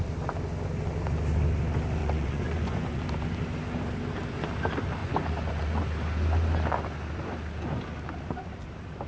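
A four-wheel drive's engine running at low speed as it rolls slowly along a dirt track, with small crackles from its tyres on the loose dirt. The engine fades near the end.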